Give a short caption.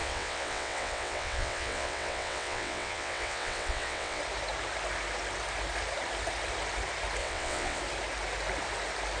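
River water running: a steady rushing hiss.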